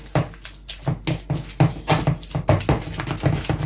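Metal wire potato masher mashing ripe bananas in a plastic bowl: a steady rhythm of soft strokes, about four a second.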